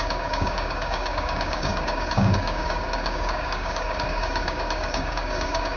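Electric commercial fishing reel's motor running steadily as it winds in line, with a fast even mechanical ticking and one dull thump about two and a half seconds in.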